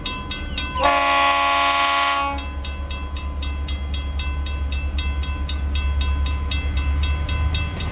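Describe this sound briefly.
Freight train hauled by several diesel-electric locomotives led by AN class AN1. A steady engine drone comes in as the train approaches.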